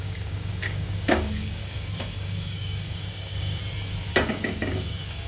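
Cashew nuts frying in ghee in a small nonstick pan, with a faint sizzle over a steady low hum. A few light clicks and knocks come as the pan is shifted on the gas burner's grate, the clearest near the middle and late on.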